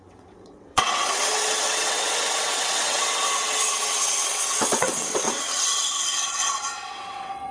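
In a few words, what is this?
circular saw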